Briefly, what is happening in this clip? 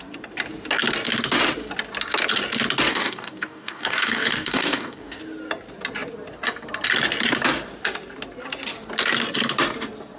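Coins and hands clattering at a hot-drinks vending machine's coin slot, with irregular clicks and rattles.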